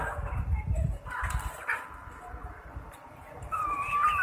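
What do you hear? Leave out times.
Young aseel chickens calling and clucking.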